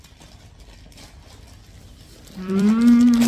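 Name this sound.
human hum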